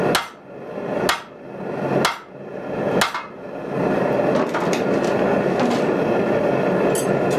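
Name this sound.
hammer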